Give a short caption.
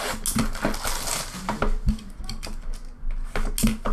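Plastic shrink-wrap being torn and crinkled off a sealed hockey card box: a string of irregular crackles and short rips.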